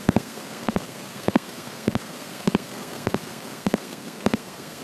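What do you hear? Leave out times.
Recording from an iPhone's microphone lying underwater.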